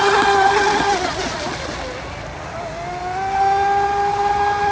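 Brushless electric motor of a 26-inch Wild Thing RC speedboat (Boat Rocket 3660, 2600kv) whining at speed with the hiss of spray. The whine fades and sags in pitch about two seconds in, then rises back and holds steady.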